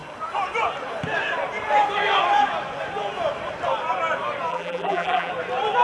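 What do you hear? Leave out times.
Shouting and calling voices on and around a football pitch during live play, with now and then the thud of the ball being kicked.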